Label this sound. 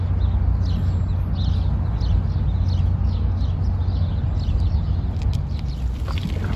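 bird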